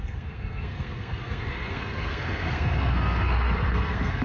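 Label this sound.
golf club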